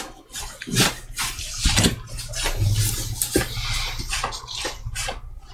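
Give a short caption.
Sleeved playing cards being handled and set down on a playmat: a scatter of faint soft taps and clicks.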